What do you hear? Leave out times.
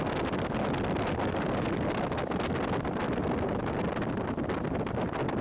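Loud, constant wind buffeting on the microphone in an open-top car driving at speed, over the rush of the Mustang's running gear and engine.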